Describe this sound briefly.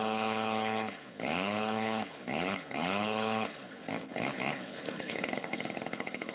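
Engine of a large radio-controlled Yak-54 model aerobatic plane being run up on the ground.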